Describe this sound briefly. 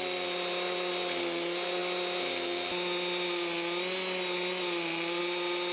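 Stihl two-stroke chainsaw in an Alaskan chainsaw mill running steadily at full throttle, ripping lengthwise through a Douglas fir burl.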